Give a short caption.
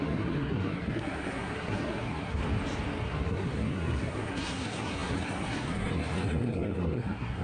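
Airport noise of jet aircraft and apron machinery.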